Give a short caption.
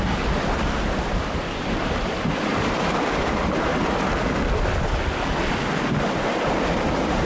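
Wind buffeting the microphone over a steady rush of breaking sea and water streaming along the hull of a Hallberg-Rassy 54 sailing yacht running dead downwind in rough, rolling seas.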